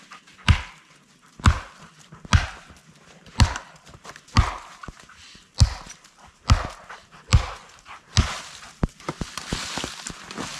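Axe chopping into wood: ten heavy strokes, about one a second and evenly paced. The strokes stop about nine seconds in, and a soft rustling hiss follows.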